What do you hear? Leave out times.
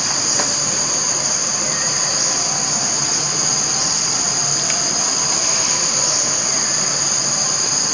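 Steady, high-pitched insect chorus of forest insects droning without a break, sitting in two high bands of pitch.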